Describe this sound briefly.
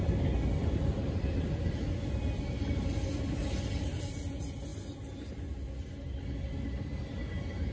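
Freight cars of a long mixed manifest train rolling past close by.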